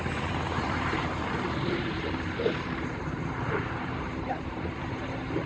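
UH-60 Black Hawk helicopter's main rotor and twin turboshaft engines running steadily during take-off, a constant low rotor drone with turbine noise.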